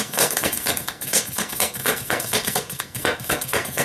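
A tarot deck shuffled in the hands: a quick, irregular run of light card flicks and slaps, several a second.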